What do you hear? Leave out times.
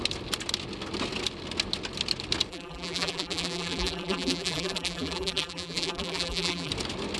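Hail and heavy rain pelting the car's roof and windows, heard from inside the car: a dense, steady patter of sharp ticks.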